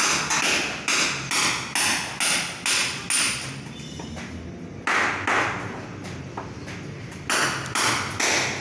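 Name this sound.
hammer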